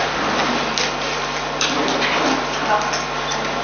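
A few faint, sharp clicks, about a second apart, against quiet room sound with faint voices.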